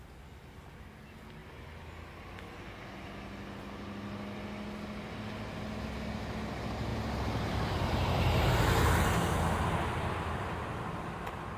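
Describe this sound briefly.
A car drives past on the street.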